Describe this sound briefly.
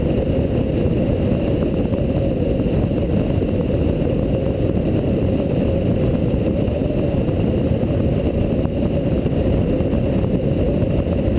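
Porsche 911 cruising at a steady speed, heard through a camera mounted on its front hood: a loud, even rush of wind buffeting and road noise with a steady low drone, no revving or gear changes.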